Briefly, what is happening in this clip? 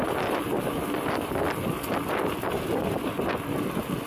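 Wind buffeting a smartphone's microphone on a moving bicycle, mixed with irregular knocks and rattles from the bike and its tyres rolling over the path.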